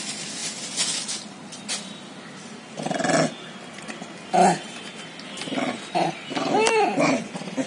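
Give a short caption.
Bonnet macaques giving a few short, rough calls in separate bursts.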